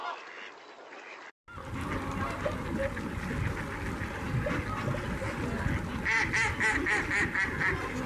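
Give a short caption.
A flock of waterfowl calling on open water.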